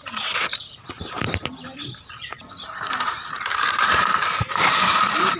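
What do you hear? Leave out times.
Plastic toy tractor and backhoe wheels rolling and rattling over sandy dirt.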